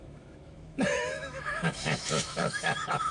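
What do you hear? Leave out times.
Two people laughing hard together.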